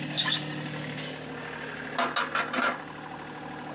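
A steel travel lock pin is worked out of the backhoe's outrigger bracket and slid into its storage holder: a few short metal scrapes and clinks about two to three seconds in. Under it the TYM T264 compact tractor's diesel engine idles steadily.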